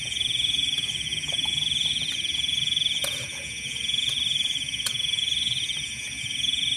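Chorus of night insects, crickets trilling in high, steady waves that swell and dip about once a second. A few sharp clicks are scattered through it.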